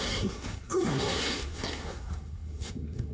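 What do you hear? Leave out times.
Breath sounds close to the microphone: a rushing breath out.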